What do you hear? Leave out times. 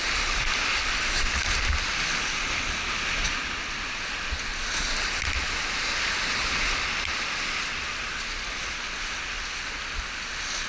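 Steady rush of whitewater rapids heard from a kayak running them, with splashes and knocks of the paddle and water striking the boat.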